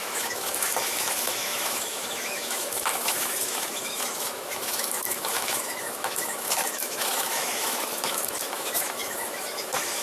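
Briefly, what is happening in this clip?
Irregular light clicks and short scratchy strokes from drawing, over a faint steady hiss.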